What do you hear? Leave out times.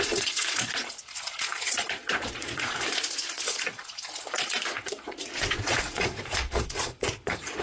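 Hands kneading, stretching and squeezing thick slime full of beads: dense, irregular wet squishing and crackling clicks.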